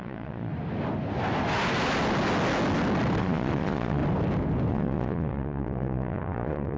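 McDonnell Douglas F-15E Strike Eagle taking off on afterburner, a jet engine roar. It swells a half to one and a half seconds in as the jet climbs past, then eases slowly.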